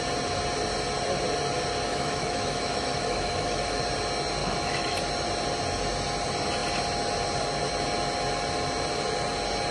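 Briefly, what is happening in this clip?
Steady machine hum with a few constant whining tones over an even rushing noise, unchanging throughout.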